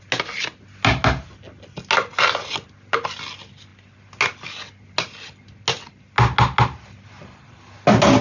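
A spoon knocking and scraping against a container to get the last of a wet seasoning paste out: a dozen or so separate sharp knocks with pauses between, several in quick succession about six seconds in.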